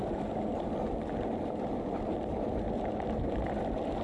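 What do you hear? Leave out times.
Steady rumbling noise of a bicycle on the move: tyres rolling on the road, with wind buffeting the microphone.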